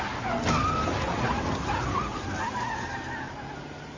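An SUV pulling away hard, engine running under load and tyres squealing on wet pavement, the sound fading as it drives off.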